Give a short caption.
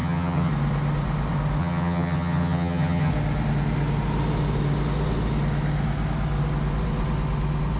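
Case 1570 Agri-King tractor's six-cylinder diesel engine running at a steady speed as the tractor drives along, heard from inside the cab, with a strong low hum that does not change.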